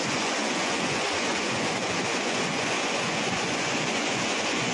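Mountain river rushing through whitewater rapids over rocks, a steady, unbroken rush of water.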